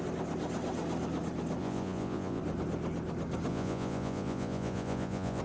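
Small two-bladed helicopter running on the ground with its main rotor turning: a rapid, even chop of the rotor blades over a steady engine drone. The chopping grows stronger in the second half.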